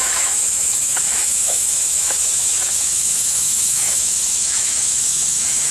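Steady high-pitched chorus of insects, with a few faint light clicks and rustles from the trotline being pulled along by hand.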